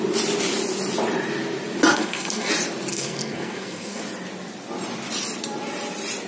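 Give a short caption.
Steel spoon clinking and scraping in an iron kadai of simmering jaggery syrup.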